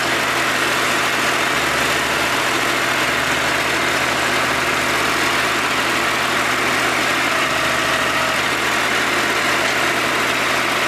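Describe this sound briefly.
Terraplane TD38 (Dongfeng) tractor's diesel engine running steadily, heard from the operator's seat while the front loader is worked to dump and spread gravel.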